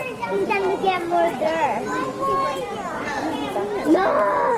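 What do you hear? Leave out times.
Visitors' voices chattering, with children's high-pitched voices calling out and exclaiming over one another.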